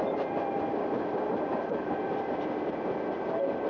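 Akechi Railway diesel railcar Akechi 102 running along the line, heard from inside the car: a steady mix of engine and wheel noise with quick, closely packed clicks of the wheels on the rails.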